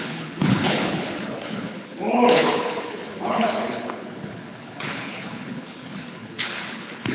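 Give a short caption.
Two drill rifles being handled in an armed drill routine: a string of sharp, irregular slaps and knocks of hands and rifles.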